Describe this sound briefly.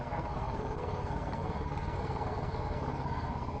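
Royal Enfield Classic 500's single-cylinder engine thumping through a Hitchcock's aftermarket exhaust pipe. It runs at low revs for a while.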